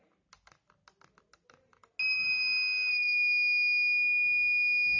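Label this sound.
alarm buzzer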